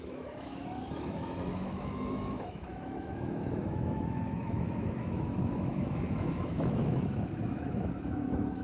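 Motorcycle engine running while riding, with road and wind noise on the microphone. The engine's pitch climbs, drops about two and a half seconds in, then climbs slowly again as the bike picks up speed.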